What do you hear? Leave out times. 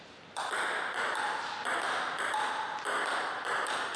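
Table tennis rallies: the ball clicking sharply off the paddles and the table in quick strings, several rallies with short pauses between points.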